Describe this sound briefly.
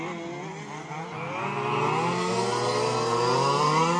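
Several 1/5-scale RC racing trucks' small two-stroke petrol engines running at once, their pitch rising and falling as they accelerate and ease off through the corners.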